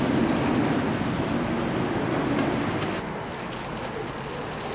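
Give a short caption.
Hotteok frying in oil on a stall griddle, a steady sizzle, over the low background noise of a busy market.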